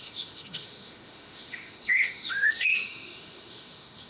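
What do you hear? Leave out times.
Common blackbird singing: soft, high twittering phrases again and again.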